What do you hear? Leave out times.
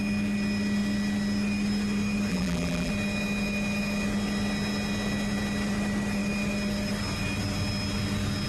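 Helicopter in flight, heard from inside the cabin: a loud, steady drone of engine and rotor with a steady high whine over it.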